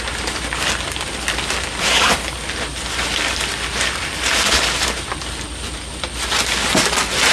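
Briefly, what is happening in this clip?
Nylon paraglider wing bag rustling as it is handled and opened, in several separate bursts.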